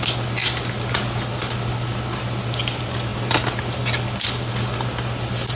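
Trading cards being handled and slid into plastic sleeves: faint, irregular soft ticks and rustles over a steady low hum.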